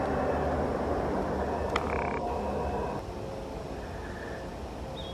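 A dense chorus of frogs croaking that drops away about three seconds in, with one sharp click near two seconds and a short rising-and-falling whistled bird note near the end.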